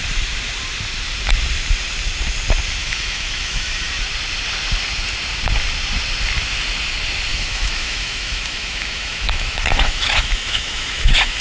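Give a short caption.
Steady rushing of a large waterfall in spate.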